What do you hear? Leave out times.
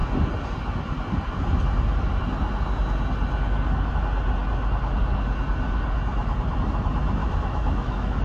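Steady low rumble of a train's engine idling at a station platform.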